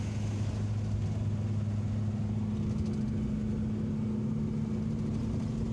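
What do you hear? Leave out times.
Mitsubishi Fuso truck's diesel engine running steadily with road noise, heard from inside the cab while driving.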